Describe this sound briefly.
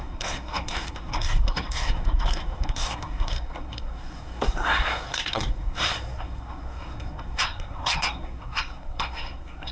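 Ratchet wrench clicking in quick runs as the brake caliper's two 17 mm bolts are backed out.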